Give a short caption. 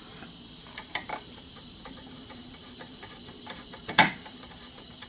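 Irregular clicks and taps of a screwdriver and wire against a metal electrical box as a wire is fastened under a terminal screw. There are about a dozen sharp clicks at uneven spacing.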